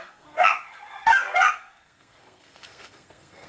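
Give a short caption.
Chickens calling.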